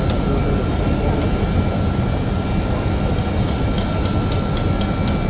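Steady low background rumble with faint scattered camera shutter clicks, which come more often in the second half.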